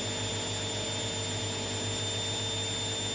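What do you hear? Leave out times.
Front-loading washing machine running with its drum turning: a loud, steady motor hum with a thin high-pitched whine over it, unchanging throughout.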